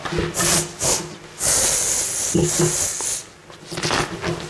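A person sniffing and snorting through a runny nose: several short wet sniffs, with one long drawn-out sniff about two seconds in.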